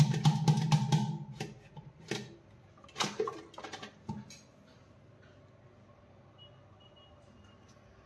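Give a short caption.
Plastic parts inside a Hindware concealed flush cistern knocking, scraping and clattering as they are handled by hand through the flush-plate opening. The noises come as a string of separate knocks.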